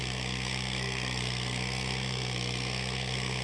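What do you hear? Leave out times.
Oliver 66 tractor's four-cylinder engine running, heard close to its upright exhaust stack.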